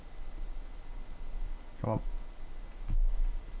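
Small plastic LEGO Technic parts clicking faintly as they are handled and a pin is pushed through a hole, with a low thump about three seconds in.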